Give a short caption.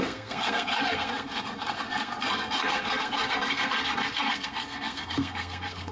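Plastic scraper rubbing and scraping along aquarium glass in repeated rough strokes, taking residue off the glass. A few sharp knocks come between the stretches of scraping.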